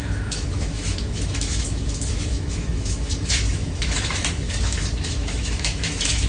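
Scattered rustles and light clicks of food packaging and utensils being handled at a kitchen counter, over a steady low hum.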